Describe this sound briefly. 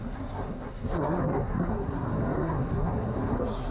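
Thunder.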